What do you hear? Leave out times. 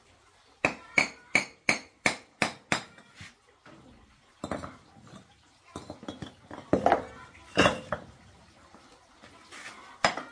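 Small hammer tapping on hollow red clay bricks, as bricks are knocked into place at the base of a brick cooking stove.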